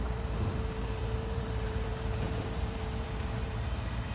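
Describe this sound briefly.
Komatsu PC490HRD-10 high reach demolition excavator's diesel engine and hydraulics running as the upper structure slews round. A steady tone comes and goes over the engine.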